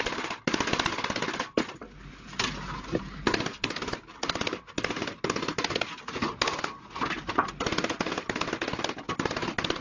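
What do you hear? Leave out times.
Small hammer tapping a thin sheet-metal panel on a wooden workbench in quick runs of sharp metallic taps with brief pauses, flattening a bulge that came out the wrong way around a row of punched holes.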